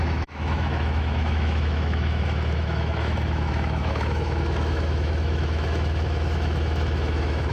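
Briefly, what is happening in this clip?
Mercruiser 3.0L four-cylinder sterndrive engine idling steadily while run on flushing earmuffs fed by a garden hose, with cooling water splashing from the exhaust onto the ground.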